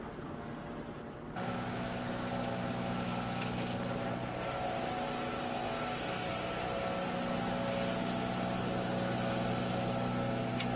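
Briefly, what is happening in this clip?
Emergency vehicles' engines running at idle.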